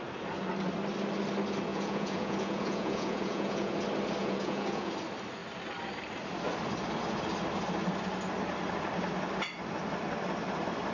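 Metal lathe running, spinning a steel bar while it is oiled and thread-cut: a steady mechanical din with a low hum through most of it. One sharp knock about nine seconds in.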